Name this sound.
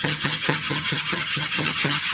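pencil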